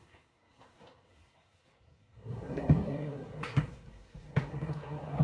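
A wooden sliding door with glass panels rattling and knocking in its frame, starting about two and a half seconds in, with a few sharp knocks among the rattling.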